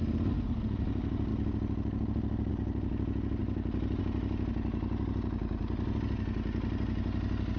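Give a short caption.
Adventure motorcycle engine running under way on a gravel track, with tyre and wind noise.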